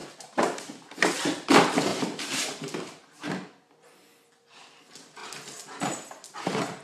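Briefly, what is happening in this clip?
Bernese mountain dog mauling a cardboard soda-can carton.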